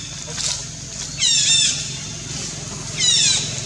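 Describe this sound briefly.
A motor vehicle passing.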